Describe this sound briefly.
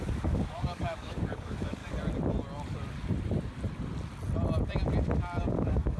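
Strong wind buffeting the microphone in gusts, with small waves lapping at the shoreline underneath.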